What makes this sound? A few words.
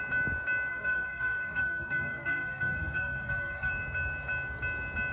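crossing bell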